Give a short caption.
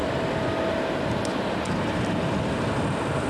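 Airbus A319's CFM56-5A jet engines running at taxi idle: a steady rumble with a thin high-pitched whine that drops out and returns.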